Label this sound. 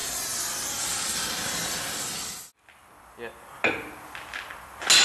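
gas torch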